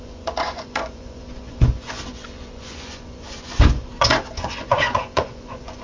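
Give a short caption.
Irregular plastic clicks and knocks of 3D-printed parts being handled: printed dowels pushed into holes in printed plastic panels, and the panels moved and set on a metal bench.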